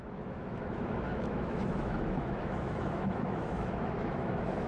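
Steady background din of a crowded exhibition hall, with a sharp thump right at the start and a couple of light knocks later on.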